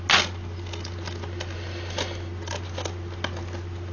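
Plastic Blu-ray case handled and opened, with one sharp snap about a third of a second in, then faint small clicks and rustles of the plastic in the hands.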